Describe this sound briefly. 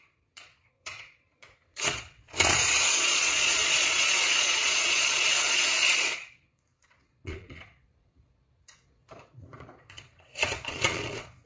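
Cordless electric ratchet spinning out the 8 mm bolts of an engine's valve-adjustment caps.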